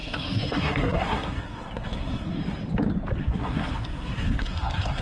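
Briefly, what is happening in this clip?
Canoe paddle strokes splashing in choppy lake water, with wind rumbling on the microphone throughout. Several short sharp splashes stand out.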